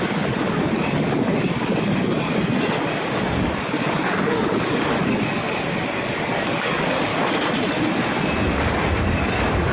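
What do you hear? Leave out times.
Liebherr 974 demolition excavator's jaws tearing and crunching the steel plate of a double-walled oil tank: steady metal clatter and screeching with repeated clanks, over the machine's running diesel engine and hydraulics.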